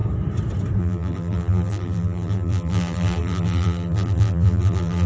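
Small manual car's engine and road noise heard inside the cabin, a steady low drone as the engine pulls in fifth gear at about 40 km/h under light throttle.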